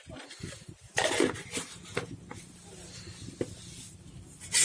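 A few short, noisy handling sounds with a faint low hum beneath. The loudest come about a second in and just before the end.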